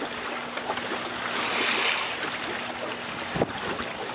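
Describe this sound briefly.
Water rushing and splashing along the hull of a small sailing dinghy under way, with wind blowing on the microphone.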